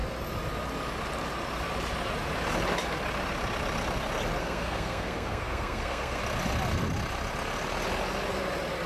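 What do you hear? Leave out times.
Diesel farm tractors working hard under load, their engines running steadily.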